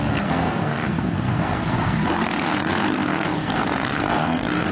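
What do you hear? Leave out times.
Several motocross dirt bikes racing together over a muddy track, their engines revving up and down under hard acceleration.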